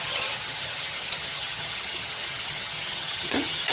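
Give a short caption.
Vegetable curry sizzling in a frying pan just after a little water has been added.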